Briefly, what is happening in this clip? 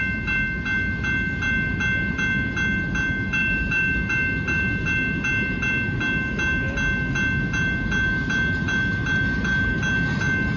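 Freight train of loaded rock cars rolling steadily past at close range with a continuous low rumble.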